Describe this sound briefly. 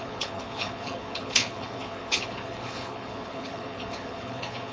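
Dangerfield mortice pick clicking against the levers inside a curtain-type mortice lock as the lock is picked: irregular light metallic clicks, a few louder ones among them, over a steady background hum.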